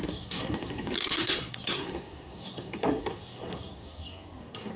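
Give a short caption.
Hand ratchet clicking through several quick swings while tightening bolts on the engine's upper intake.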